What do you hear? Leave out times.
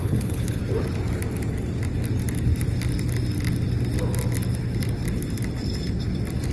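Baitcasting reel being cranked on a retrieve: a faint, steady whir with fine rapid ticking, over a low steady hum.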